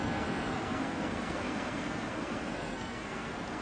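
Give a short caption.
Brussels trams running on their rails.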